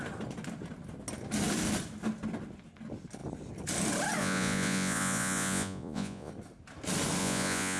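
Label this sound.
impact wrench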